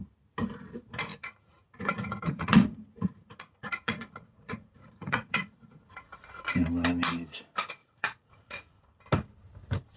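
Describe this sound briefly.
Scattered metal clinks and knocks of a socket on a long breaker bar, a 4.5-foot jack handle, working loose a nut on a rusty wheel hub.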